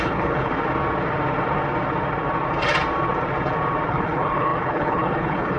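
Steady engine rumble of a dump truck running beside the roadwork, with two short, sharp scrapes of a shovel on the wet road surface, one right at the start and another about three seconds in.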